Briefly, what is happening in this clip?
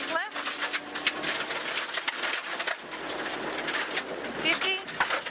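Rally car engine heard from inside the cabin at full stage pace, its revs rising and dropping repeatedly with the gear changes, and gravel and stones rattling on the underbody.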